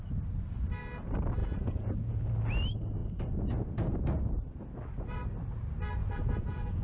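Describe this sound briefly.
A sportbike engine running at high revs.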